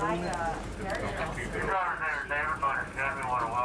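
Voices talking over the low, steady running noise of a parking-lot tram.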